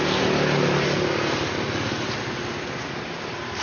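A motor vehicle engine running close by, with a steady low hum that swells about a second in and then slowly fades away, as if passing. A short click comes near the end.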